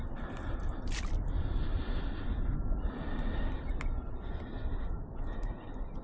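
Wind buffeting the microphone as a low, uneven rumble, with a couple of brief clicks from handling fishing line and weeds.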